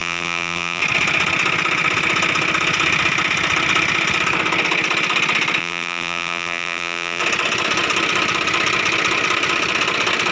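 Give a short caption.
Swaraj 855 FE tractor's three-cylinder diesel engine idling steadily.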